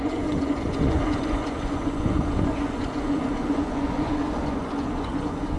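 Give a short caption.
Wind buffeting the microphone and tyre and road noise from a bicycle being ridden at a steady pace, with a constant low hum and a few faint ticks.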